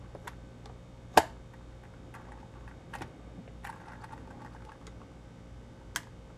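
Sharp metallic clicks of a single-shot break-action gun's action being worked by hand, its rebar barrel swung on the hinge and latched. There is a loud click about a second in and another near the end, with lighter clicks and a short rattle between.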